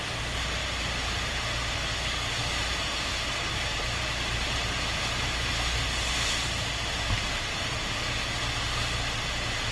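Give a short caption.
Steady rushing roar of the FlowRider's sheet of water pumped up the wave surface, a constant hiss over a deep rumble.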